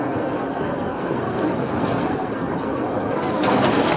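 Steady engine and road noise inside a truck cab while driving. About three seconds in it grows louder, and short high squeaks come in.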